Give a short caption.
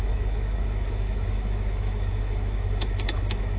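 Mercedes-Benz W220 S55 AMG's V8 engine idling, heard from inside the cabin as a steady low hum.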